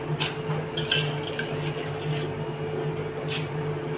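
Soaked rice and dal tipped from a steel bowl into a steel mixer-grinder jar: a faint wet slithering with a few light metal clicks, over a steady low hum.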